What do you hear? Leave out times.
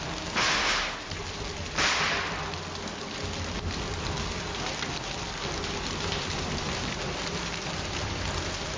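A burning timber house in a bushfire, with steady dense crackling of the flames throughout.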